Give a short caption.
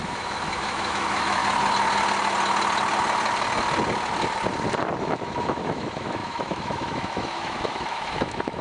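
2008 International 7600 plow truck's diesel engine idling steadily, with a steady high whine running along with it.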